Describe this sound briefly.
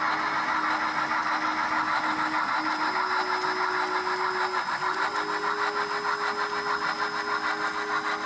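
Model train running on the layout: the small electric motor of a Rio Grande model steam locomotive humming while its wheels and the freight cars' wheels rattle steadily over the track.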